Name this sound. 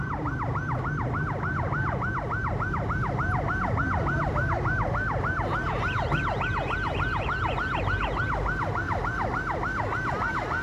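siren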